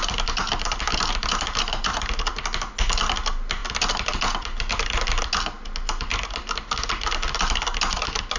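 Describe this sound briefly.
Fast typing on a vintage Unitek K-150L keyboard with unmodified vintage Cherry MX Black linear switches.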